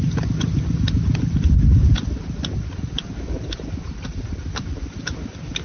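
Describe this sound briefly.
Close-up eating sounds: a man chewing and smacking his lips as he eats fish with his hands, giving many short wet clicks.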